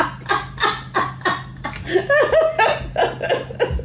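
A man and a woman laughing hard together, in a quick, rhythmic run of short bursts, about three or four a second.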